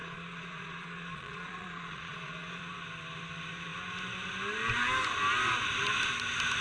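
Snowmobile engine running steadily at trail speed, then revving up about four and a half seconds in as the sled speeds up, with loud rushing noise of track and snow, a single thump and some sharp ticks.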